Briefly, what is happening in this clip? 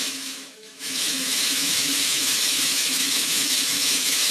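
Crushed aggregate being shaken by hand in a covered brass 2.36 mm test sieve on its pan. A faint clink comes as the lid is seated.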